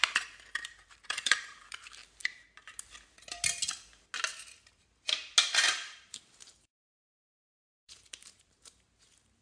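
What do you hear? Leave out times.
Plastic watermelon-slice slime containers clicking and clattering in the hands as they are opened, along with sticky clear glitter slime crackling and squelching as it is peeled out of them. The sound comes as a long string of short, sharp clicks and crackles.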